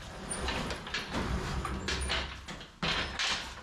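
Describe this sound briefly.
Steel engine hoist carrying a wooden lifting beam being rolled and worked into a truck cab's door opening: rolling rumble with creaks and many irregular knocks and clanks of metal and wood.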